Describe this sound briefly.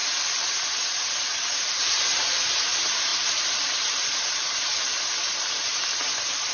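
Bourbon poured into a hot nonstick skillet of oil and browned garlic, deglazing the pan.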